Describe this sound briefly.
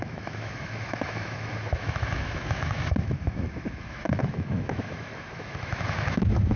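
Fireworks display: aerial shells bursting in many sharp bangs at irregular intervals, over a continuous rush of noise from the burning effects.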